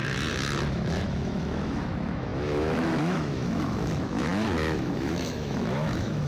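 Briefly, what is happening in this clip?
Dirt bike engine revving up and down under hard throttle as the bike is ridden around a supercross track, heard close up from a camera mounted on the bike.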